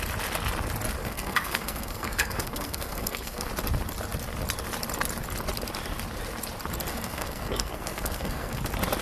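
Bicycle rolling along an unpaved track: tyres crackling and crunching over the surface, with scattered irregular knocks and rattles over a steady low rumble.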